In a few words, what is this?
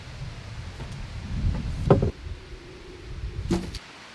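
knock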